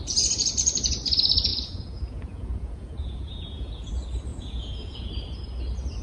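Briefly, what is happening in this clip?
Songbirds singing.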